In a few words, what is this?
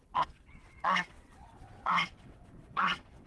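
goose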